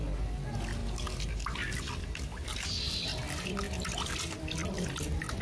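Water splashing and dripping in a washbasin as a hand scoops soapy water over a baby monkey during its bath, with many quick small splashes and drips.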